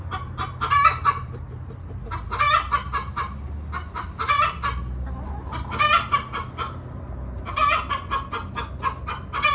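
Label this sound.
chicken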